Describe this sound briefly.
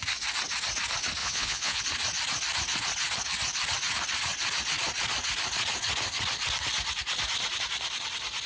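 Coloured pencil scribbling rapidly back and forth on paper laid over a soft carpet, a fast scratchy rubbing.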